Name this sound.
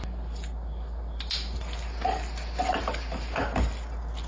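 food shredding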